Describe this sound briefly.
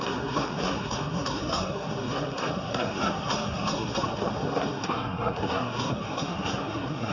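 NYC subway train of R160B cars passing on elevated track: loud wheel-and-rail noise with a rapid, regular clatter over rail joints.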